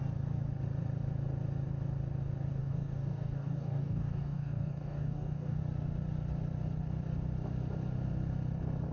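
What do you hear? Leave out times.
Motorcycle engine running at a steady, even pitch while riding along, with road noise underneath.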